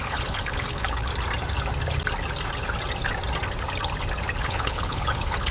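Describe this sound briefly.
Water trickling steadily across the flat surface of a Miller gold-recovery table, with light splashing as a paintbrush is worked through the thin film of water.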